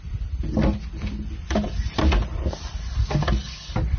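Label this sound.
bamboo pole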